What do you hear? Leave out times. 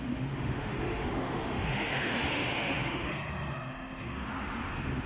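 Road traffic: a car passes.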